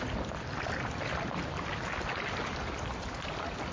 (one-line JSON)
{"title": "赤馬漁港, Xiyu Township - In the dock", "date": "2014-10-22 14:37:00", "description": "In the dock, Waves and tides\nZoom H6 +Rode NT4", "latitude": "23.58", "longitude": "119.51", "altitude": "8", "timezone": "Asia/Taipei"}